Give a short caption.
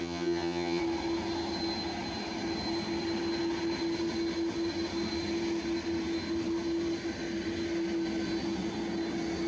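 Airbus A330-300 airliner's twin turbofan engines running at low taxi power.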